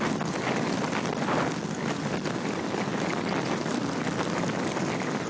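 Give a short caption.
Steady, loud wind buffeting the microphone of a road bicycle riding downhill at speed.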